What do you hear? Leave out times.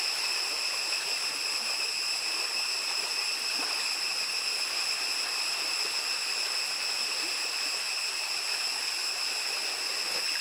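Shallow forest stream flowing over stones, a steady rushing of water, with a steady high-pitched whine held above it.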